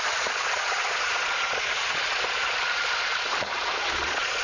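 Fish frying in hot oil in a plow-disc pan (disco de arado), a steady loud sizzle with scattered small pops. The fish are frying on their second side, turned to crisp.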